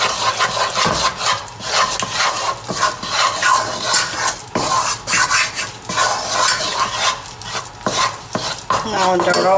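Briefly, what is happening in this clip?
Wooden spoon stirring and scraping a thick roux-and-milk paste around a nonstick saucepan, in many short scrapes, over a steady hum.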